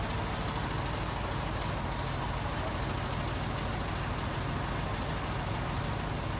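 Tour bus's diesel engine idling, a steady low rumble.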